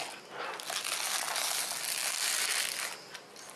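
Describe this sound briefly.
Pink foam-bead slime squeezed and kneaded by hand in a steel bowl.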